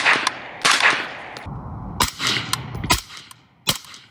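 Suppressed 5.56 short-barreled rifle shots through an RD USA LS5 full-size titanium suppressor. Two sharp shots come about a second apart near the start, each with a short ringing tail, then three more about a second apart after a brief pause.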